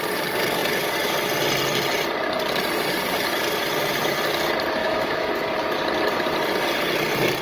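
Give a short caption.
Hand chisel cutting into a wooden bed leg spinning on a homemade wood lathe: a continuous scraping, rasping cut with a steady hum from the running lathe underneath.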